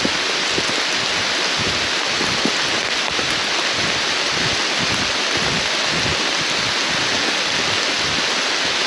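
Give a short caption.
Steady rain falling on forest leaves, an even hiss with soft footsteps on a dirt track underneath.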